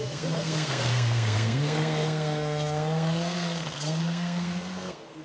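Rally car engine at full load on a gravel stage: its pitch dips about a second in, then climbs steadily as the car accelerates past, over a hiss of tyres on gravel. The sound stops abruptly just after five seconds.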